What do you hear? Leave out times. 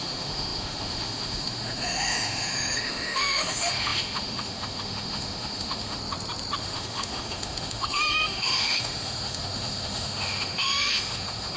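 Outdoor farm ambience.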